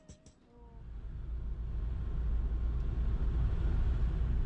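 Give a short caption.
Car driving along a snowy road, heard from inside the cabin.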